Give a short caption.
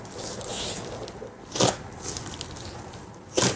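Fluffy slime packed with foam beads being pressed and stretched by hand, crackling and snapping as it pulls apart.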